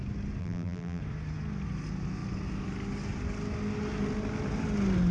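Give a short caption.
Multirotor drone's propellers humming steadily.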